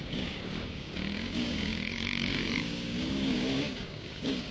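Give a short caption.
Dirt bike engine revving up and down again and again, the pitch rising and falling with the throttle.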